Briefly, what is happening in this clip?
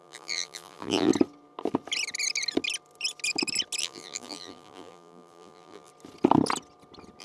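Fast-forwarded voices, pitched up into high chipmunk-like chattering in quick runs, with a few short rustling clatters and a faint steady hum underneath.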